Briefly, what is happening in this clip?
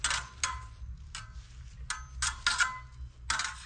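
Fencing swords' metal blades clashing in quick, irregular clinks and clangs as two fencers exchange attacks and parries.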